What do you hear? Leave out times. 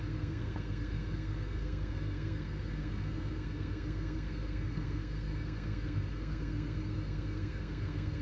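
Gas furnace draft inducer motor running with a steady hum, pulling air through the furnace before the burners light.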